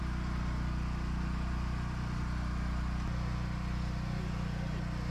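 Steady drone of a small engine-driven generator running, powering the boat's lights.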